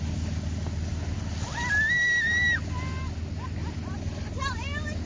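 Motorboat engine running steadily underway, a low drone with water rushing along the hull. About halfway through, a high, held squeal lasts about a second, and short high cries come near the end.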